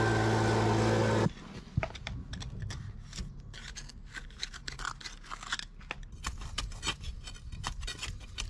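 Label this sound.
leaf blower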